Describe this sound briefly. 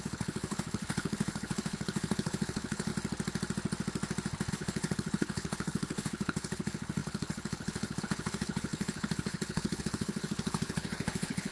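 DuroMax XP7HPE 212cc single-cylinder four-stroke engine running at a steady speed, with no revving or change in pitch.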